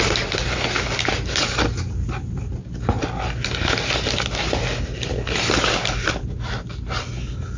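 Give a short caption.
The inner bag of a box of Argo laundry starch crinkling and rustling as it is pulled open and handled.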